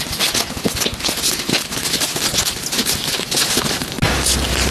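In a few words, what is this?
dough handling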